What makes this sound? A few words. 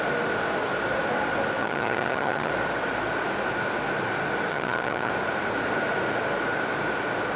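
machine drone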